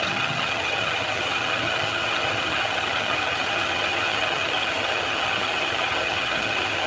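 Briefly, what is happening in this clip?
Bauer portable band saw running steadily as its blade cuts through a small piece of steel, with a steady high whine over the blade's hiss.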